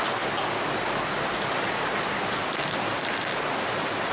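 Rain falling steadily, an even hiss with scattered individual drops ticking on nearby surfaces.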